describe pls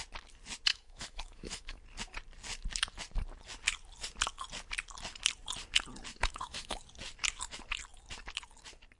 AMB celery-chewing-01
Chewing a celery stick at home during the pandemic.
chew, celery, eating, munching, bite, chewing, eat, food, foley